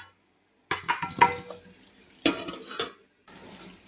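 Metal spatula clinking and scraping against a metal kadai while stirring mutton curry. It comes in two short bouts of clatter, about a second in and again near three seconds, with a brief metallic ring.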